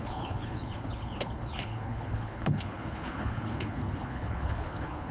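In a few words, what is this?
lockout tool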